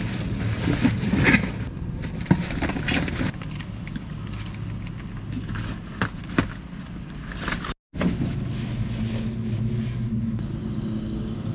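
A car driving: a steady engine hum and road noise, with scattered light clicks and knocks. The sound cuts out for a moment about seven and a half seconds in.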